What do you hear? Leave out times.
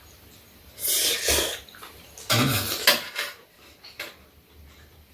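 Eating at the table: metal spoons and chopsticks clicking against ceramic bowls of soup.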